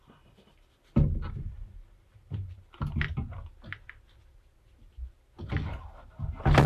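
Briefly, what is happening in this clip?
A new motorcycle battery being lowered by hand into the battery tray of a Harley Tri Glide.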